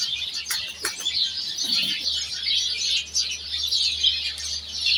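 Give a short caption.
A dense, steady chorus of many small birds chirping, high and unbroken, with no peacock calls among it.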